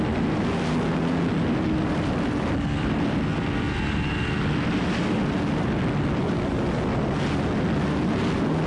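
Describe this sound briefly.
Ducati 1299 Panigale Anniversario's Superquadro L-twin engine running hard on track.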